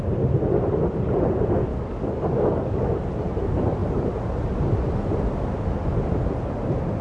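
Wind: a steady rushing noise with a low rumble of gusts on the microphone, swelling slightly about a half to two and a half seconds in.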